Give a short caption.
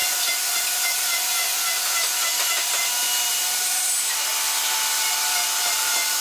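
Maktec MT362 plunge router running at full speed, its bit cutting into a wooden plank: a steady high motor whine over a hiss of cutting.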